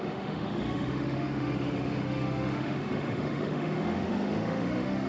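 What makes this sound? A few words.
motorcycle engine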